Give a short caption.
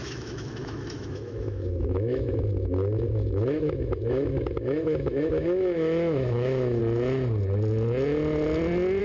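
Volvo 240 rally car's engine at full throttle on a gravel stage, the revs repeatedly rising and falling through gear changes and corners.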